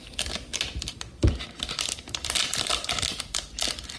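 Foil wrapper of a 2020-21 O-Pee-Chee Glossy hockey card pack crinkling and tearing as it is opened by hand, with a dull bump about one and a half seconds in.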